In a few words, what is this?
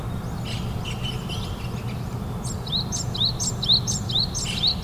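bird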